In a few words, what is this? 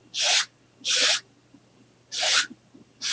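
paintbrush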